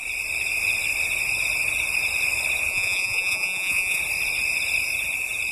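Chorus of night insects: a steady, high-pitched trilling that fades in at the start.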